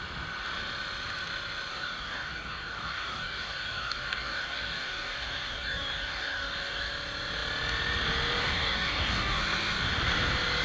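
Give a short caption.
Kawasaki Ninja 300 parallel-twin engine running under way, with wind rushing over the microphone.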